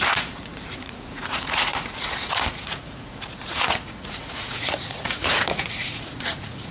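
Paper pages and envelopes in a ring-bound collage journal being turned and handled: about half a dozen short, soft rustles and flicks.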